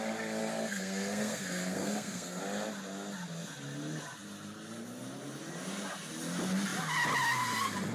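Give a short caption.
Nissan 180SX drifting, its engine revving up and down over and over as the throttle is worked.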